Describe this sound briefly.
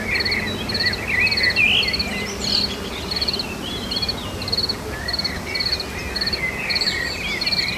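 Small birds singing in short, quick chirpy phrases.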